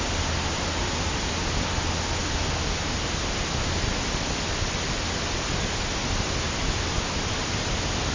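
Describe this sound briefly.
Loud, steady rush of airflow over a camera mounted outside a single-engine high-wing light aircraft in flight. A low, even engine and propeller drone runs underneath.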